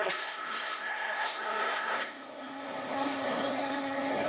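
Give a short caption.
Pulse MIG welding arc on aluminium from a water-cooled spool gun.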